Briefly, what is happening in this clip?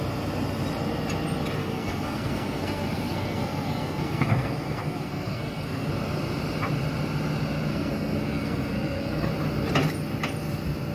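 Hitachi amphibious excavator's diesel engine running steadily under working load as the machine digs, with a few short clanks.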